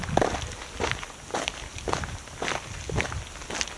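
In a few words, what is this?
footsteps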